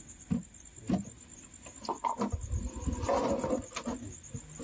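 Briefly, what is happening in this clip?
A cricket chirping steadily in a high, fast-pulsing trill, with scattered knocks and crinkles of a plastic water jar being handled as a lid is fitted on it.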